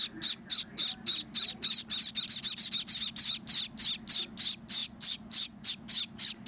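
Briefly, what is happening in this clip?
Gouldian finch nestlings begging for food.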